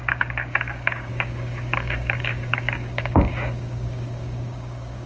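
Thin paper pattern rustling and crinkling as it is handled and laid out on poster board, with one sharp thump about three and a half seconds in; a low steady hum runs underneath.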